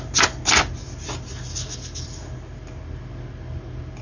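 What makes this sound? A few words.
pen and paper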